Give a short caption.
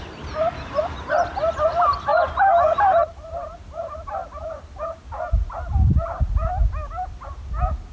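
Pack of beagles baying on a scent trail.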